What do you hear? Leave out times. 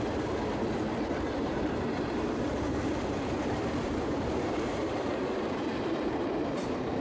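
Freight train's cars rolling past at speed: a loud, steady rumble and clatter of steel wheels on the rails, with no break.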